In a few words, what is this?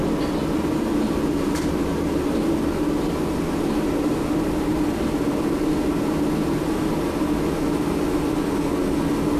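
machine hum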